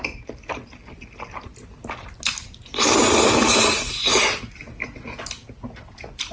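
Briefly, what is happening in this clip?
Close-up eating sounds of black-bean instant noodles.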